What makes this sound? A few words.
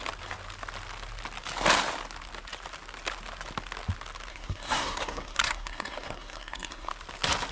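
cracking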